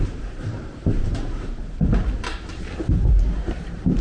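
Footsteps on bare wooden floorboards: a few dull thumps about a second apart.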